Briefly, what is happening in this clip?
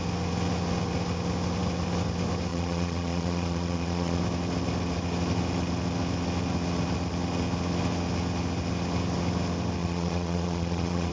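Cessna 150's Continental O-200 four-cylinder air-cooled engine and propeller running steadily.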